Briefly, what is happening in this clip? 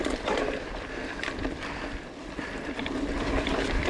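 Mountain bike riding heard from an on-bike action camera: a steady rolling hum from the tyres with wind on the microphone and occasional clicks and rattles from the bike.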